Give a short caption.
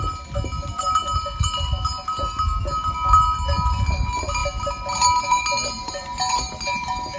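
Bells worn by a flock of sheep ringing and clanking together as the flock walks.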